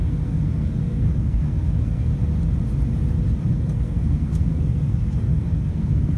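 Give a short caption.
Steady in-flight cabin noise of an Airbus A320-232: an even low rumble of airflow and its IAE V2500 engines, with a faint steady hum.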